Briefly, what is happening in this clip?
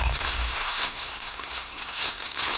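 Foil wrappers of Panini Prizm Premier League trading-card packs crinkling and tearing as the packs are ripped open and the cards handled, with many small clicks and a few dull thumps.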